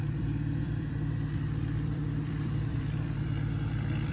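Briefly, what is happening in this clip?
Rice combine harvester's engine running in a steady drone at working speed while it cuts rice.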